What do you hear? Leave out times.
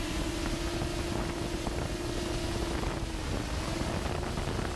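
Storm 8 multirotor drone's electric motors and propellers running in flight, heard from the camera mounted on it, with heavy wind and prop-wash noise on the microphone.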